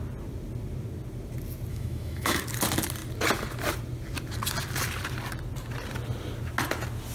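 Fireworks and their cardboard packaging being handled: rustling and crinkling broken by a few sharp knocks, the loudest about two seconds in and another near the end.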